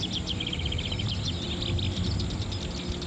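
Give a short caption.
Marsh grassbird singing.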